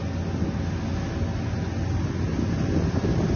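Boat engine running with a steady low hum, and wind buffeting the microphone.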